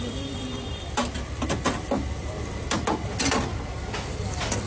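A metal spatula knocking and scraping against a pan while shaping a foamy omelette, a scattered series of sharp clicks over steady background noise.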